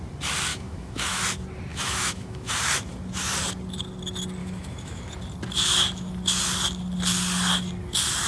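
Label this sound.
grooming block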